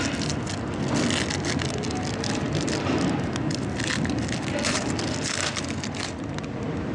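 Foil wrapper of a Panini Prizm trading-card pack crinkling and crackling as it is handled and torn open, easing off near the end.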